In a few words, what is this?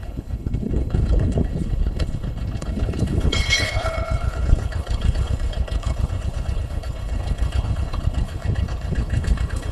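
tractor engine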